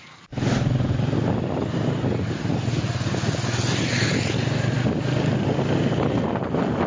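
Strong wind buffeting the microphone: a loud, steady rumble that starts suddenly about half a second in. A motorcycle passes close by around three and a half seconds in.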